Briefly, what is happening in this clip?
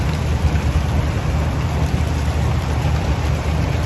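Steady wind buffeting the microphone, with an even hiss of rain falling outdoors.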